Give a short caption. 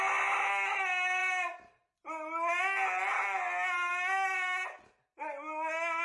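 Siberian huskies howling.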